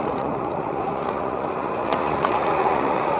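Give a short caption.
Steady engine and road drone inside a moving vehicle's cab at highway speed, with faint steady tones.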